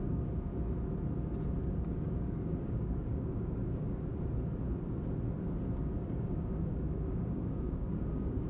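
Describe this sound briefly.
Steady in-flight cabin noise of a Boeing 787-9 airliner: a continuous rumble of engine and airflow, with a couple of faint ticks.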